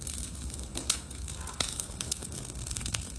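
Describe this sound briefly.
Charcoal fire under kebab skewers crackling, with sharp pops scattered irregularly over a low steady hum.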